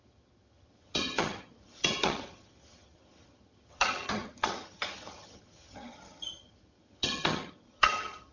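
Apacs Graphite 999 full-graphite badminton racket, strung with the seller's stock string, hitting a shuttlecock against a wall: sharp pinging smacks with a brief ring from the strings, in three bursts of several quick hits with short pauses between them.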